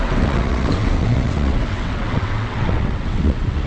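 Wind buffeting the microphone over steady road and traffic noise while riding.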